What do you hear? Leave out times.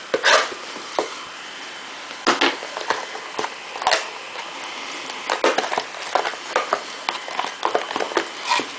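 Clear plastic shrink-wrap crinkling and a cardboard trading-card box being handled and opened, with irregular crackles, rubs and light knocks.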